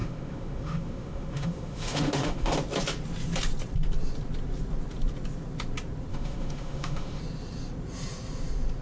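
Computer keyboard typing: scattered key clicks, with a quick run of louder keystrokes about two to three seconds in.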